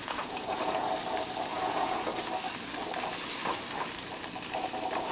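Eggs sizzling in margarine in a frying pan on an electric coil burner set just below high, with a few knocks and scrapes as the pan is shifted on the coil.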